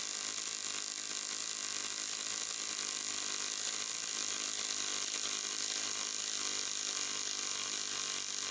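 MIG welding arc on aluminium sheet, running on the AC pulse (acArc puls) process: a steady electrical buzz with a hiss over it.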